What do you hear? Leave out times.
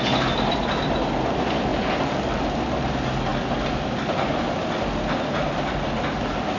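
Mine train roller coaster running along its track.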